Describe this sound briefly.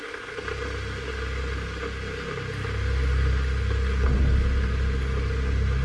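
Low, droning film score.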